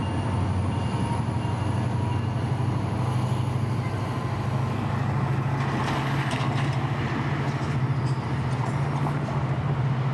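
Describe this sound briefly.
Diesel locomotive of a commuter train, a MotivePower MP32PH-Q, running with a steady low drone that grows stronger as the train draws closer.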